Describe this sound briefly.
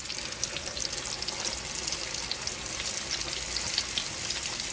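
Flour-coated chicken strips sizzling and crackling as they fry in hot oil in a shallow pan.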